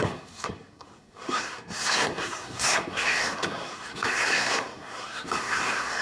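Bench plane run on its side along a shooting board, shearing shavings off the sawn end of a spalted beech board in a series of scraping strokes about one a second. A few sharp knocks come between strokes, one of them right at the start.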